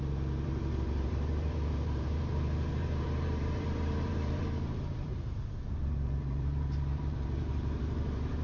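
Semi-truck diesel engine running steadily under way, heard from inside the cab, with a brief dip about five seconds in before it settles back.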